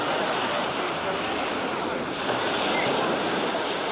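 Small waves breaking and washing up on a sandy shore: a steady surf hiss, with faint voices of beachgoers in the background.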